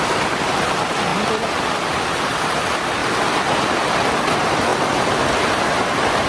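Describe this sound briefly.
Heavy downpour pelting a tent canopy and the gravel ground, a dense, steady hiss.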